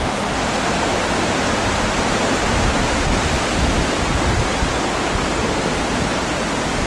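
Steady rushing of a fast-flowing river in spate, with wind rumbling on the microphone.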